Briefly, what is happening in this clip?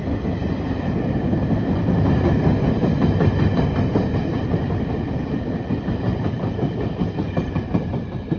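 Taiwan Railways E236 electric locomotive and its painted passenger carriages passing close through a station.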